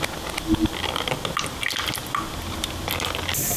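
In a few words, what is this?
spray gun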